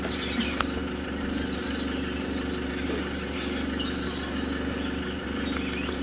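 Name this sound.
car engine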